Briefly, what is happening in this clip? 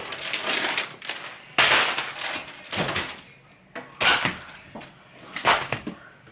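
Groceries being taken out of a refrigerator and set down: a plastic bag rustling, and packages and cartons knocking against the countertop in irregular bursts.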